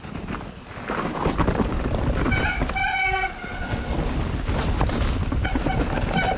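Mountain bike descending a wet trail: tyres and frame rattling over rough ground. Disc brakes squeal with a horn-like tone about two and a half seconds in, then give short repeated squeals near the end as they are pulsed on and off, typical of wet brake rotors and pads.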